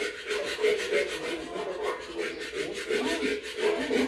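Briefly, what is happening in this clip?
Fabric rubbing and rustling as hands smooth and handle a shirt's neckline, with scissors trimming the excess edges.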